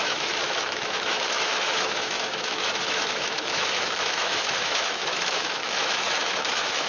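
Heavy rain falling on a car's windshield and roof, heard from inside the car: a dense, steady patter of many small drops.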